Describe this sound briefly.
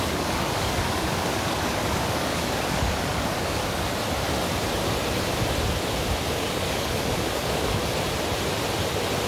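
Mountain stream rushing over boulders and small cascades: a steady rush of white water.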